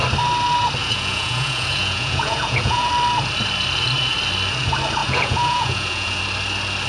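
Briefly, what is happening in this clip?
CNC milling machine cutting a plastic part with an end mill: the spindle whines steadily while the cutter chews through the plastic.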